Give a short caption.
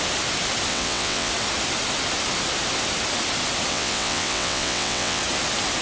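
Waterfall pouring over rock into a pool: a steady, unbroken rush of falling water.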